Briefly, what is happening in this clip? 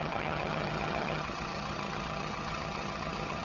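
Fire truck engine idling steadily.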